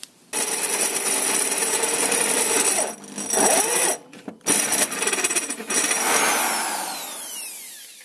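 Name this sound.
electric drill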